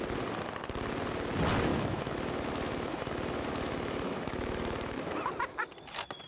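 Several automatic rifles and submachine guns firing full-auto at once: a continuous rattle of overlapping shots, with one louder report about one and a half seconds in. The firing thins out and stops near the end.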